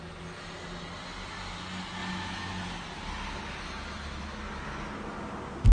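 Steady low background rumble with a faint hum, and a short low thump at the very end.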